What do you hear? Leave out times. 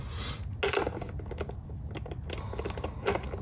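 Small clicks, knocks and scrapes of hands and a socket on an extension working on the engine's ignition coil packs, seating a coil pack and handling its bolt. The clicks come scattered and irregular.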